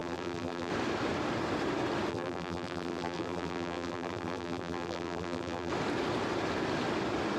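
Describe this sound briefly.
Potomac River water rushing over and around boulders in shallow rapids: a steady wash of running water.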